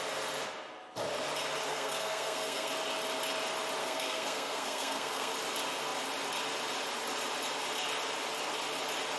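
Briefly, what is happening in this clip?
Electric gear drive of an OTR tire repair stand running with a steady whine as it moves its carriage carrying a large tire.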